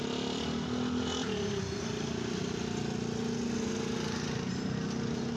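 Freight train rolling slowly past: a loud, steady drone and rumble, with a brief dip in pitch about one and a half seconds in.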